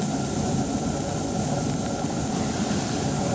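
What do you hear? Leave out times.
Gauge 1 live-steam model of a Southern Pacific F-4 2-10-2 locomotive running on its track: a steady clatter of wheels and motion.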